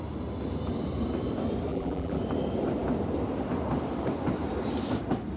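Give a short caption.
Yellow Berlin small-profile U-Bahn train pulling out of the station along the platform: a steady rolling rumble with whines from the drive that rise in pitch, and wheels clattering over the rails.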